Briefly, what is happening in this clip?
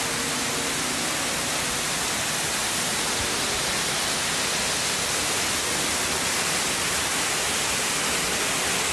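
Fudo Waterfall's water falling and splashing, a steady, even rush that barely changes.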